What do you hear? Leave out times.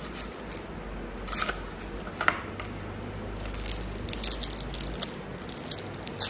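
Paperboard candy box opened and the cellophane wrapper around the candy sticks inside peeled and crinkled off.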